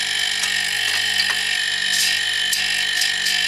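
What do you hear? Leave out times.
Two old Tecumseh-built Kirby fridge compressors running together, pumping air into a tank: a steady hum with a constant high whine and hiss.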